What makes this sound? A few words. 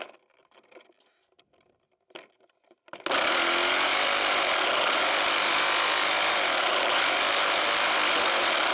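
pole saw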